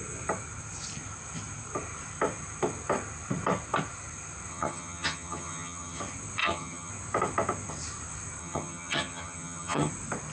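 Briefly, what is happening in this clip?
Irregular sharp metallic clicks and clinks of a Yamaha RX-King's aftermarket clutch housing and bolts being handled and test-fitted by hand, about a dozen scattered taps, over a steady high-pitched chirring.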